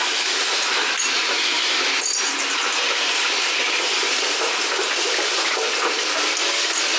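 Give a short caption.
Long-handled tools scraping and scrubbing the old wooden floor of a stripped school bus to lift ground-in dirt.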